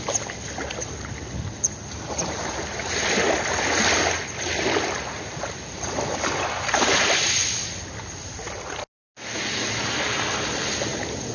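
Small sea waves lapping and washing onto a pebble beach, swelling and fading every second or two. The sound cuts out for a moment a little after eight and a half seconds in.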